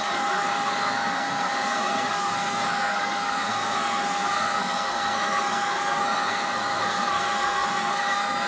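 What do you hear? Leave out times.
Handheld electric paint spray gun running steadily as it sprays paint: a steady high motor whine over a slowly wavering hiss of air.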